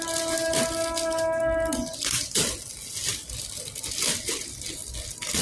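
Scissors snipping and tearing through a black plastic parcel wrapping, with the plastic crinkling as it is handled; a run of sharp snips and rustles, the loudest near the end.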